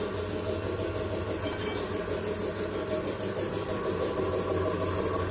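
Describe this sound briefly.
Reciprocating piston air compressor running steadily, with a fast, even pulsing from its pump.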